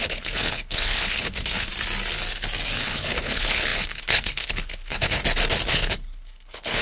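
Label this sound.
Velcro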